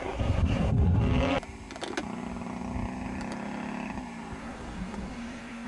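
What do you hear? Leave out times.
Engine and propeller of a 30% scale Pilot-RC Extra 260 model aerobatic plane, heard faint and steady at a distance.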